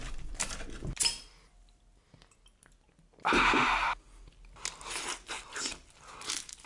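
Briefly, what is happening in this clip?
A crusty pineapple pizza being cut into, with several short crackling strokes through the crust.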